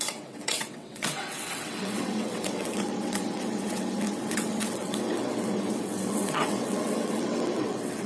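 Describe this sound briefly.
Sharp clicks and taps of a screwdriver and plastic laptop parts being handled.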